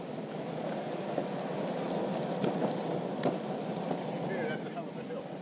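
Steady rush of wind on the camera microphone mixed with wheels rolling on asphalt while riding, broken by a few sharp clicks, the loudest about three and a half seconds in.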